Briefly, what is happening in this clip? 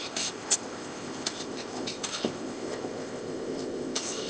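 Steady sizzle of food frying on a flat steel griddle, with metal tongs and a spatula clicking and scraping against the steel at irregular intervals.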